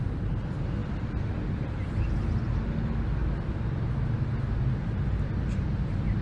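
Steady low rumble of outdoor background noise, with a couple of faint short high chirps and no mooing in this stretch.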